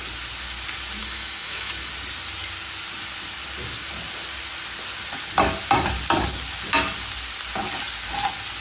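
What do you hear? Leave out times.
Diced red onion sizzling steadily as it fries in olive oil in a nonstick pan.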